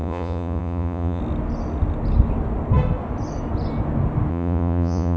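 Distant single-piston-engine Robin R3000 light aircraft passing overhead, a steady low drone. Two brief toots come about half a second and two and a half seconds in, and short high chirps sound over it every second or so.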